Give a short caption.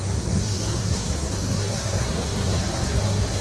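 Fire hose spraying water in a steady rushing hiss over a deep, even rumble, continuous throughout.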